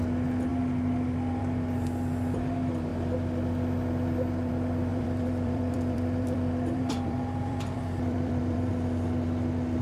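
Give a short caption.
Compact John Deere diesel tractor running at steady working speed, its hydraulics driving a loader-mounted hydraulic chainsaw (Limbsaw): an even mechanical hum with a few faint clicks.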